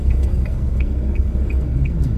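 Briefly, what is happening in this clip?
Car interior sound: a low engine rumble while stopped, with an even, rapid ticking.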